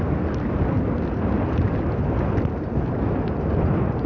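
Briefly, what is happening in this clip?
Wind buffeting the microphone while moving along a paved road, a dense rumble that rises and drops in gusts, with a few scattered clicks and rattles.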